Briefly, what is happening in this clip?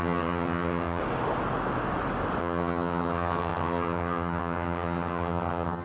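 Road traffic noise.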